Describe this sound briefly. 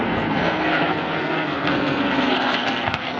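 Two WWII piston-engined fighter aircraft passing overhead.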